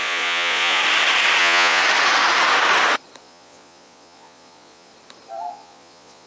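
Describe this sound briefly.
Ryukyu scops owl calling.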